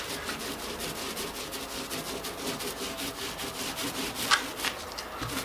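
Small paint roller worked quickly back and forth over resin-soaked fibreglass mat on plywood, a rhythmic wet rubbing of several strokes a second, wetting out the glass mat, with one sharper click a bit past the middle.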